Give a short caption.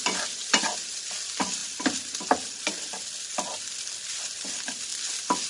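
Spatula stirring and pressing fried rice in a stone-coated non-stick frying pan, breaking up clumps of rice.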